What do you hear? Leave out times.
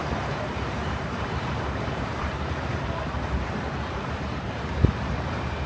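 Water taxi engine running with a steady drone under water rushing past the hull, and wind buffeting the microphone in a few short low thumps.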